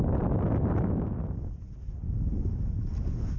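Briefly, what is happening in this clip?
Wind buffeting an action camera's microphone as a skier descends through deep powder.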